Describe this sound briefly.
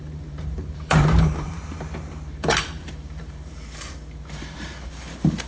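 A few sharp knocks and clicks from handling a dishwasher drawer's front panel as it is worked loose.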